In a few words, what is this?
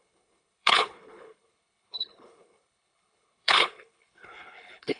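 camera shutter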